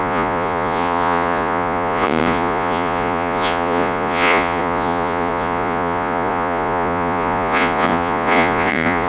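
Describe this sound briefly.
Plastic retaining clips of a Mercedes CLK W208 door card snapping loose as the panel is pried and pulled off the door.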